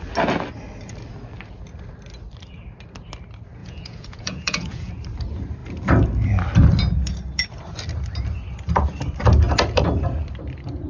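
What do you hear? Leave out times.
Metal truck-camper tie-down hardware being handled and fitted: scattered clanks and clicks as a square tie-down bar slides into a frame-mounted receiver and turnbuckles and hooks are hung.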